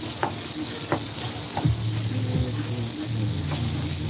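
Crumbled ground meat sizzling on an electric griddle while a spatula chops and scrapes through it, the blade striking the griddle plate with several sharp clicks.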